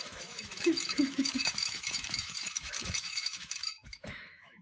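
Busy, continuous rattling and clinking, dense with quick clicks, dying down about four seconds in.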